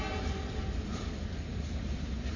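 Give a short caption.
Freight cars of a Norfolk Southern mixed train, tank cars and covered hoppers, rolling past with a steady heavy rumble. The locomotive's air horn sounds three long blasts over it.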